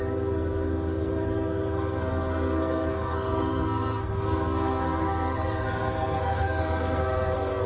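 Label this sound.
freight train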